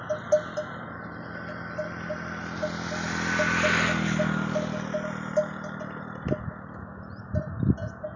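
A small bell tinkles lightly a few times a second, the sound livestock bells make in grazing country. Around the middle a broad rushing sound with a low hum swells and fades, and a few short low crunches or thumps come near the end.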